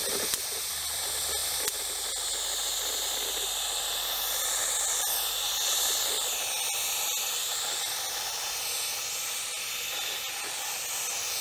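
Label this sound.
spray gun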